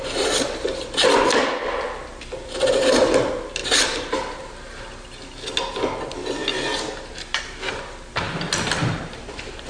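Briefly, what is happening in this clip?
Small hand plane shaving the thin tapered end of a wooden kayak strip to true up its fit, about eight short scraping strokes at an uneven pace with pauses between.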